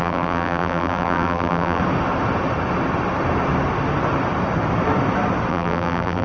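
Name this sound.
mobility scooter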